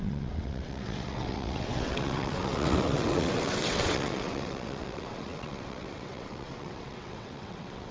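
A sea wave surges up over shoreline rocks and breaks into foaming surf. It swells to a loud wash about two and a half to three and a half seconds in, then drains away and fades.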